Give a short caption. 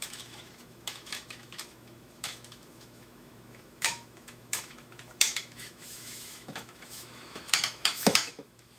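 Travel camera tripod being unfolded and set up: irregular sharp clicks and snaps from its leg locks and joints, with a few brief rustles of plastic packaging.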